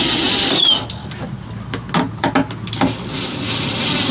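Power drill driving screws through the speaker's rim into the wooden cabinet. It runs in a short spell at the start and again near the end, with a few sharp clicks between.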